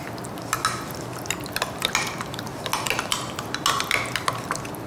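Metal spoon stirring a thick Greek-yogurt dressing in a Pyrex glass measuring cup, with light, irregular clinks of the spoon against the glass.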